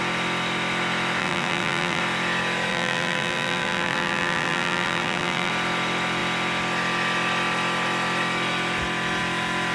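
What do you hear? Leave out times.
Compressed air blowing steadily through a blow-off nozzle: a continuous hiss with steady tones in it.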